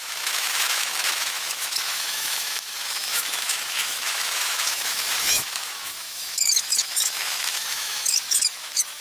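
Steady wind and road hiss while riding a Honda motor scooter, with short high-pitched chirps scattered through, clustered near the end. A single thump comes about five and a half seconds in.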